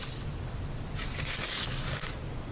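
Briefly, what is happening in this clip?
A pointed white tool scraping as it is drawn through soft nerikiri bean paste, scoring lines.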